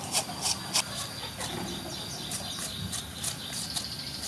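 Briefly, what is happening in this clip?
Red cabbage being shredded with a hand-held shredding peeler.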